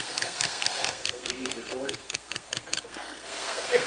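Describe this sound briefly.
Butane soldering gun being worked at a wire joint.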